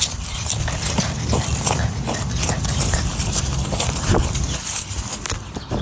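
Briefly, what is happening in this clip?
Wind rumbling on the microphone, with scattered knocks from handling, as a golden retriever puppy runs across grass.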